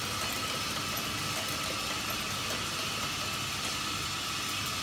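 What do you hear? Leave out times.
Automatic transformer magnetic-core assembly machine running.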